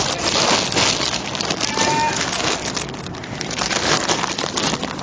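Wind buffeting the microphone, with crackly handling rustle as the camera moves along the fence boards. A short goat bleat comes about one and a half seconds in.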